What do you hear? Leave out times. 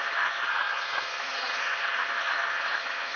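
Electric motor of a ParkZone Bf 109G RC model plane spinning its propeller on the ground, a steady whine with many tones.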